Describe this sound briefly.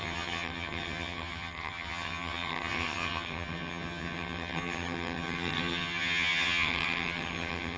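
Go-kart engine running through laps of an indoor track.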